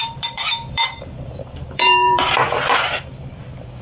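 Metal spoon clinking against a stainless steel soup pot while the broth is stirred: a quick run of light clinks in the first second, then a louder ringing clink about two seconds in, followed by two more.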